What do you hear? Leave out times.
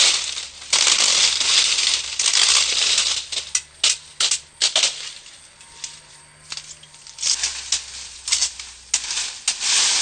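Salak palm fronds being cut off with a blade and pulled from the clump: irregular sharp cracks and crunches in clusters, with rustling of dry, spiny leaves.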